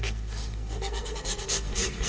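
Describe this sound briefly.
Pencil drawing on paper close to the microphone.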